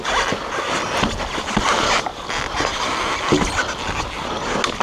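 Footsteps on wet logs and through long grass, with rustling and scattered knocks, and one sharp click near the end.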